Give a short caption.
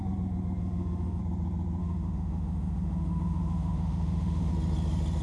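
Turbocharged 5.2L Magnum V8 of a Dodge Ram pickup running through its newly built turbo exhaust.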